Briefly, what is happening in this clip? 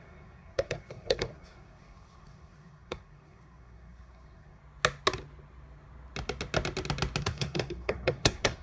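Plastic blender jug knocking and tapping against a pint glass as thick blended ice slush is tipped out: a few scattered knocks.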